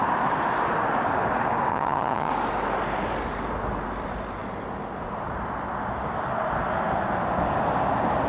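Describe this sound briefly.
Traffic on a dual-carriageway trunk road: the tyre noise and engines of passing lorries and cars. It swells and eases several times as vehicles approach and go by.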